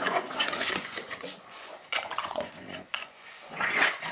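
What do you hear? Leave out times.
Two English bulldogs, a puppy and an adult, play-fighting: growls and barks, with several high yelping calls that slide down in pitch, among bursts of scuffling.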